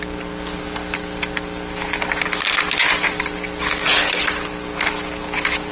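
Paper pages of a hymnal rustling as they are turned, in two short flurries a little over one and a half seconds in and around three and a half seconds in, with a few single clicks after them, over a faint steady hum.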